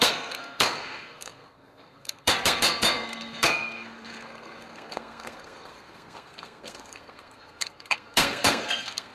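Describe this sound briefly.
Revolver shots in two fast strings of about five each, with steel plate targets ringing after the hits.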